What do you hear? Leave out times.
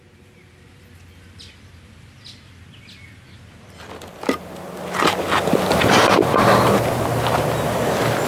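Axe blows splitting logs.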